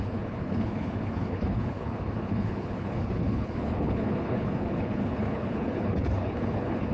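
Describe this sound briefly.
Steady road and engine noise of a moving car, heard from inside the cabin as it drives on wet pavement.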